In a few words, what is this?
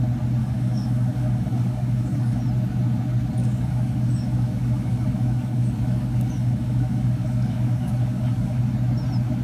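hum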